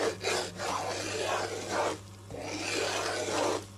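Wooden spatula scraping and stirring semolina as it roasts in ghee in a kadhai, in repeated rasping strokes with a short lull about two seconds in.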